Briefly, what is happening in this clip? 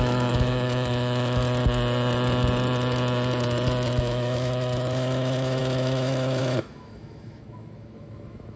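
MIG welding arc of an automatic CNC welding machine running a seam: a steady buzzing hum with a few sharp crackles.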